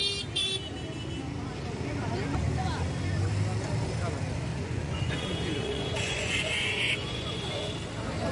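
Busy street traffic with motor vehicles honking: a short double horn toot right at the start, then a second, longer high-pitched blast about five and a half to six and a half seconds in, over a steady rumble of engines and raised voices.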